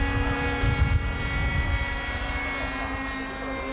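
Small engine of a radio-controlled model airplane buzzing steadily in flight, its pitch holding even, with a low rumble during the first couple of seconds.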